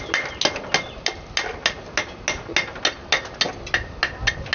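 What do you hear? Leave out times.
Small nail hammer chipping the edge of a cut stone block.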